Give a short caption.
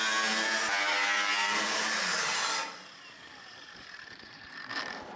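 Cordless angle grinder cutting through the car body's sheet steel, a steady high whine over a harsh hiss.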